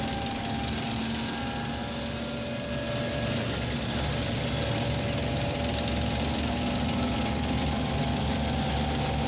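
Tanks driving past in a column: a steady, loud engine rumble mixed with the noise of the tracks, getting a little louder about six and a half seconds in.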